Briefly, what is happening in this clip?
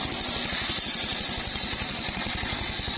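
A homemade circular-saw bench, driven by a stationary engine, running steadily with a dense, rapid engine pulse as its blade rips mahogany log sections into beams.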